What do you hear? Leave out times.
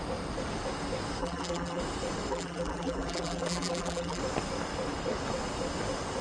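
Standing steam tank locomotive hissing steam steadily, with a faint quick, even pulsing underneath.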